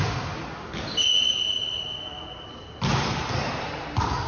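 Indoor volleyball play: several thumps of the ball being struck and hitting the floor, echoing in a large gym, with a steady high tone lasting a couple of seconds from about a second in.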